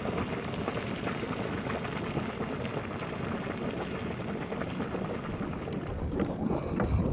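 Boiling water splashing and spattering from a small geyser vent, a steady seething hiss. About five and a half seconds in it gives way to a low rumble of wind on the microphone and a few sharp knocks.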